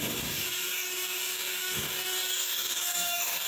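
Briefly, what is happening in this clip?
Handheld rotary tool with a thin cut-off disc running at speed, cutting through a small flattened metal terminal.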